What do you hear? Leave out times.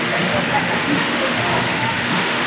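Indistinct voices talking in the background over a steady hiss of ambient noise.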